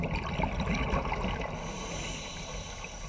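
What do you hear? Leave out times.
Scuba diver breathing through a regulator underwater.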